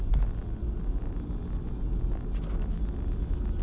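Steady low rumble of a car's engine and tyres on the road, heard from inside the cabin while driving, with a faint click shortly after the start.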